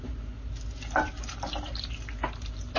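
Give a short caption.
Small crinkles and clicks of a foil-wrapped bouillon cube being unwrapped and dropped into a clay pot.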